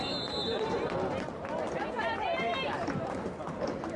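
Several voices shouting and calling out on a lacrosse field, with a referee's whistle blowing steadily for about the first second. Scattered sharp clicks run through it.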